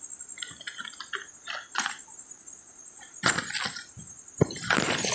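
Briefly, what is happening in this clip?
A faint, steady, high-pitched insect drone with a few soft scattered clicks.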